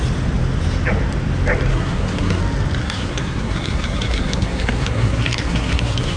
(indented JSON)
{
  "title": "Rue du Vieux Village, Duingt, France - Piste cyclable Duingt",
  "date": "2022-08-16 15:54:00",
  "description": "Au bord de la piste cyclable à Duingt près du lac d'Annecy, beaucoup de cyclistes de toute sorte, bruits ambiants de ce lieu très touristique.",
  "latitude": "45.83",
  "longitude": "6.20",
  "altitude": "475",
  "timezone": "Europe/Paris"
}